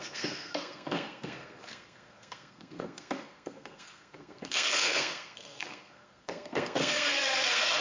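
Light clicks of the gel blaster gearbox being handled, then a cordless power screwdriver running as it drives screws into the nylon gearbox shell: one short run about five seconds in, and a longer, steady run about seven seconds in.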